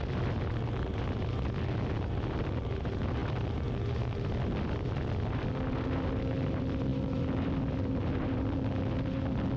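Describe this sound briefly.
Snowmobile engine running hard at a steady pace, loud and continuous.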